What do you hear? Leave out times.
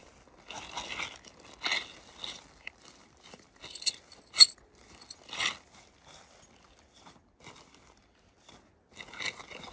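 Nylon tent fabric and camping gear being handled.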